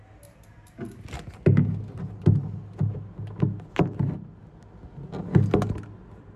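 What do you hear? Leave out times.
Handling noise: a quick run of clunks, knocks and rattles as gear is picked up and set down on a desk right by the microphone.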